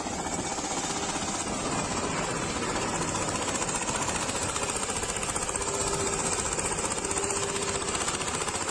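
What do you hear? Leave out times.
VST Shakti 130 DI power tiller's single-cylinder diesel engine running steadily under load with a rapid knocking beat while its rotary tines churn soil.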